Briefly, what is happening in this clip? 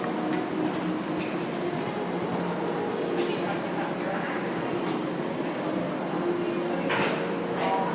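Indoor arena ambience: indistinct background voices over a steady hum.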